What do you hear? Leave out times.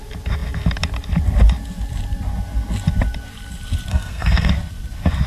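Uneven low rumbling and rustling on a head-mounted camera's microphone as the wearer shifts about.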